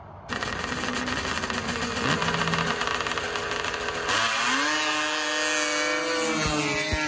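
Racing snowmobile engines at a drag-race start line, then two sleds launching about halfway through: the engine pitch climbs quickly and holds at a high, steady whine as they accelerate away.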